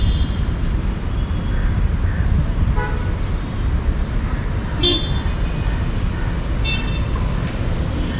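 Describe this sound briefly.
City road traffic: a steady low rumble of passing vehicles, with car horns honking now and then, about seven short toots.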